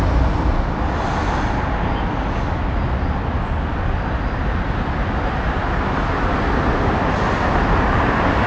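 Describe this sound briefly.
Road traffic noise on a city street: a steady wash of passing vehicles.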